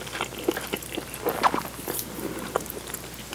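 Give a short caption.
Close-miked mouth sounds of spaghetti in tomato cream sauce being sucked in and chewed: many short wet clicks and smacks coming in clusters.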